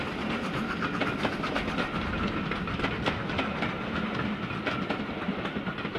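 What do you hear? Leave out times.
Steam locomotive hauling a passenger train, working past. Its exhaust builds as it approaches.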